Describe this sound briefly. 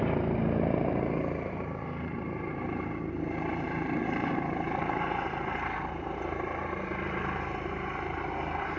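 Bell 429 twin-turboshaft helicopter flying in on its landing approach.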